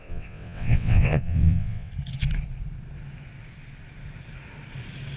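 Rushing air and buffeting on a BASE jumper's camera just after leaving a bridge, as the parachute opens: a burst of loud flapping and knocks about a second in, a shorter one near two and a half seconds, then a steady rush of air under the open canopy.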